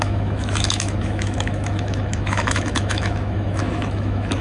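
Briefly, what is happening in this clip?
Crinkly snack wrapper handled in the hand, giving irregular crackles, over a steady low hum.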